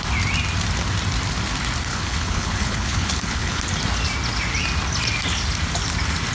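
Light spring rain dripping on leaves and flowers: scattered sharp drop ticks over a steady low rumble, with a few faint short chirps early on and about two-thirds of the way in.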